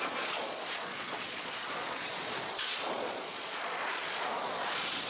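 Compressed-air blow gun blasting a steady, loud hiss of air. It is blowing leftover water out of the gaps around a folded-back car side mirror after a touchless wash.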